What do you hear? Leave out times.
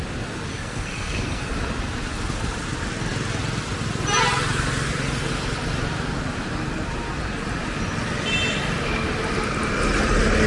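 Busy road traffic with motorbikes and other vehicles running past and a few short horn toots.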